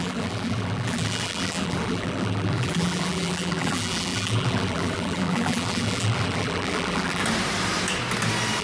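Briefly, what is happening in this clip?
Phanstar single-system, 52-inch semi-jacquard collar flat knitting machine running.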